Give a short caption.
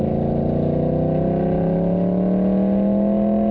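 Motorcycle engine accelerating through the gears.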